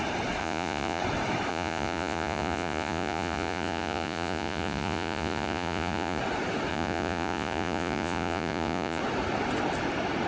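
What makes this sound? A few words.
surf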